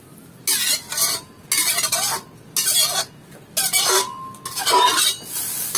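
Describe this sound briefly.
Metal pans and utensils clinking a few times while oil heats in an electric wok, some strikes ringing briefly.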